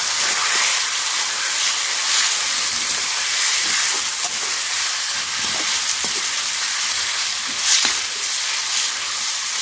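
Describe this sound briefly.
Marinated chicken pieces sizzling steadily in hot mustard oil in an iron kadai. The metal spatula clicks and scrapes against the pan a few times as the meat is stirred.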